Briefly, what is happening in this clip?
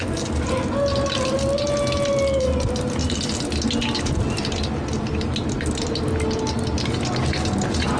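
Battered fish pieces deep-frying in a wok of hot oil: a steady, dense crackling sizzle.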